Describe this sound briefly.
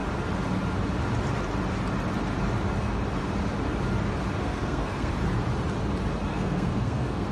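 Paper straw angle-cutting machine running steadily: a continuous mechanical whir with a low hum and faint high tones, unchanging throughout.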